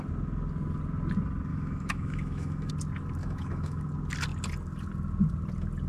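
Steady low hum of an engine running, with faint scattered clicks over it.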